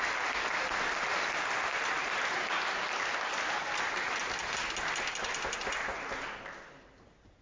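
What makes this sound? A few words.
applause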